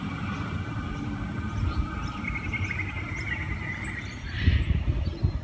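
Sydney Trains Waratah electric train pulling away into the distance, its hum fading, with birds chirping. Low rumbling buffets on the microphone come a little after halfway.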